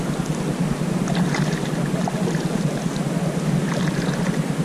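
Canoe paddles dipping into calm lake water, with faint splashes and drips a little over a second in and again near four seconds in, over a steady low hiss.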